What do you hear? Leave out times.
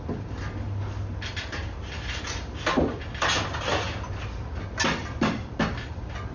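Scattered knocks, clicks and clatter of an aluminium door frame being handled and set into a metal wall frame, over a steady low hum.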